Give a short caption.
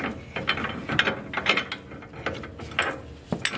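Ratchet wrench clicking as it turns the screw of a C-frame ball joint press, pressing a new ball joint into the control arm, with a few ringing metal clinks of tools.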